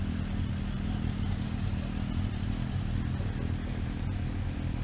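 Motorcycle engine running at a steady low speed.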